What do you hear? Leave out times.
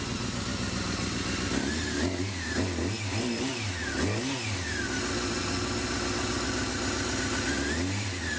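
Honda CBR600F (PC35) inline-four through an Akrapovic aftermarket exhaust, idling steadily and evenly, a sign of a healthy idle. It is blipped with short throttle revs.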